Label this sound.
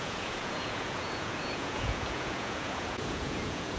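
stream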